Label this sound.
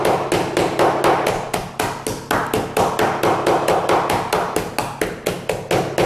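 meat mallet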